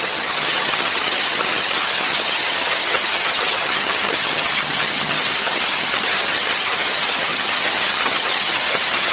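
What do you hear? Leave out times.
Steady rain falling, an even hiss of drops pattering on the porch and wet ground.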